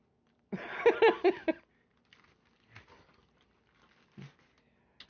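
A short burst of voice about a second in, then faint crinkling of a fast-food paper wrapper being handled and pulled open around a chicken wrap.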